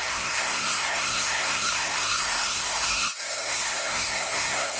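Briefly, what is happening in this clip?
Electric drill boring into ceramic wall tile, its motor whine wavering in pitch as it works under load.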